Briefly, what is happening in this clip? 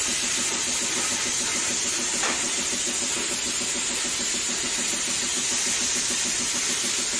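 Air plasma cutter torch hissing steadily as it cuts through a flattened steel oil drum.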